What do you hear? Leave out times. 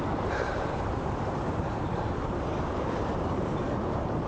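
Wind buffeting the microphone.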